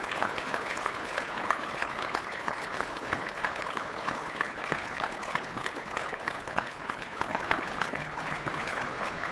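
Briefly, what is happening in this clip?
Audience applauding, a long round of clapping that gradually thins out.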